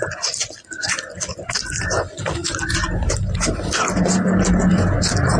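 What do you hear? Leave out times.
Close-miked wet chewing and mouth smacks of a person eating a handful of rice and fish curry, with many short clicks of lips and food.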